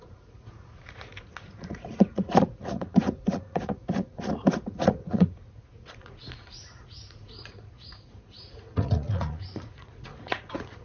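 Plastic fuel-filler cap on top of an EENOUR DK3000iSDF inverter generator being unscrewed, giving a quick run of clicks at about five a second. Near the end comes a dull handling knock.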